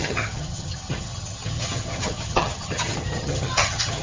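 Close-up eating sounds: chewing noodle soup, with a metal spoon clicking against a glass bowl several times.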